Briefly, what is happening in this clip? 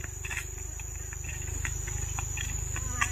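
Insects trilling steadily in a high, thin tone over a low rumble, with scattered faint clicks.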